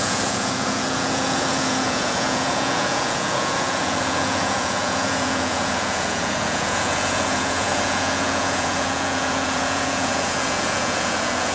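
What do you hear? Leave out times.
Large diesel engines of heavy machinery running steadily under load as they push and compact chopped maize on a silage clamp.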